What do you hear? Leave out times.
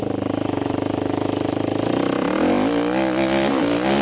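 Kawasaki KFX 450R ATV's single-cylinder four-stroke engine being ridden hard, revving up and backing off again and again. Its pitch climbs several times.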